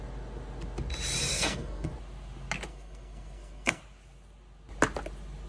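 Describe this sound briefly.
Car interior parts being handled and refitted: irregular sharp clicks and knocks of plastic trim, clips and panels.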